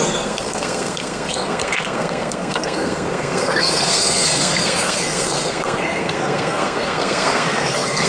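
Steady rush of flowing water around the volcanic hot-spring pools, with scattered high, thin chirping and twittering calls over it, busiest about three and a half to five and a half seconds in.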